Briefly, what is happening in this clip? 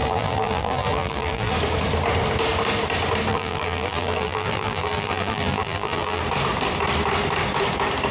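Small pump running steadily, drawing a coffee-and-water mix through diesel fuel filters, with a continuous dense rattle of small clicks.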